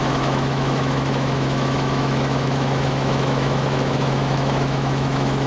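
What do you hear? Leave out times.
Robinson R44 helicopter's six-cylinder Lycoming piston engine and rotors running, heard from inside the cabin: a loud, steady drone with a low hum that does not change.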